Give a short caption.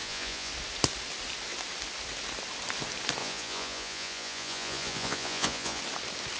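Steady rain falling on wet forest leaf litter, with scattered sharp ticks of drops.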